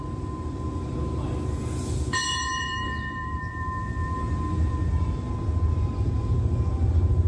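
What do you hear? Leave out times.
A short descending chime of pitched notes.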